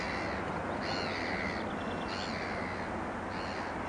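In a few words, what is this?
crow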